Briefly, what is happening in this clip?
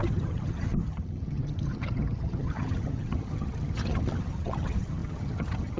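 Kayak paddle strokes: the double-bladed paddle dipping into the water on alternating sides.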